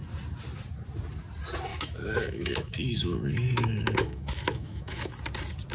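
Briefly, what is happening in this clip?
Screwdriver working worm-drive hose clamps on an intake pipe's rubber coupler, giving a scattered run of small metal clicks and scrapes over a steady low hum.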